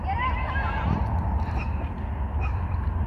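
Wind buffeting the microphone, a steady low rumble, with a few high, gliding calls about half a second to half a second in and a sharp click just before the end.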